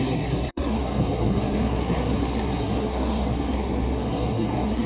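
Steady low hum of a stopped commuter electric train's onboard equipment as it stands at the platform with its doors open, broken by a momentary dropout under a second in.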